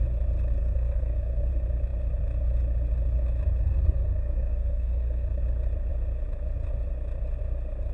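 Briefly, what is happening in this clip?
Piper Cherokee 140's four-cylinder Lycoming engine and propeller running steadily at low taxi power, heard from inside the cabin as a loud, even drone.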